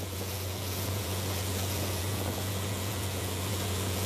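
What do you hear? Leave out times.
Diesel engines of a John Deere sugarcane harvester cutting cane and a New Holland tractor hauling the cane wagon alongside, a steady deep drone at working load.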